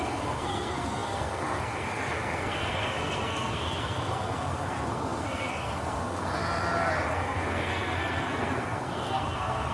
A field of sheep, Medmenham, UK - shearing day
I was invited by a friend at the Berkshire Guild of Weavers, Spinners and Dyers to help out on shearing day. This flock is a conservation grazing flock featuring Shetlands, Jacobs, Black Welsh Mountains, Herdwicks... possibly some other ones? I was very late and when I arrived the shearers had done most of the sheep already, I hung my microphones in a tree to record the last few, and you can hear the clippers; the sheep all going crazy because the lambs and ewes don't recognise each other so easily after the ewes have been sheared; the nearby road; wind in the trees; insects and then the shearers packing up their stuff and driving home. You can also hear us sorting the fleeces, bagging up any that handspinners might like and chucking all the worse ones into a sack for the Wool Marketing Board to collect. Our voices echo in a really strange way because it's such a long, open field.